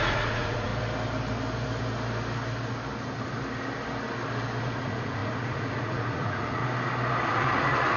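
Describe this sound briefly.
Road vehicle engines.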